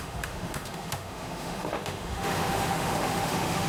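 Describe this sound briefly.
Steady low mechanical rumble with a constant hum.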